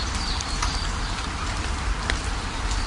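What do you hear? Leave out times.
Steady nature-sound ambience: an even hiss with a low rumble underneath, and high chirping that comes and goes several times.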